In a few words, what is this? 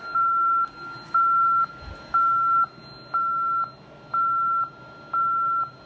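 alarm keypad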